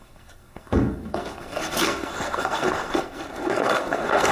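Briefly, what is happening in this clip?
Cardboard packaging being opened by hand: box flaps and plastic wrapping rustling and scraping.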